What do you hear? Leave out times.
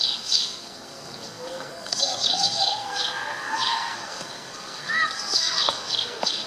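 Small birds chirping.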